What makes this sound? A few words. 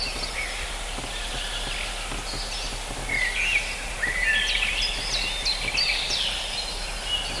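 birds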